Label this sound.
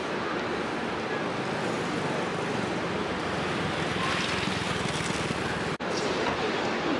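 street traffic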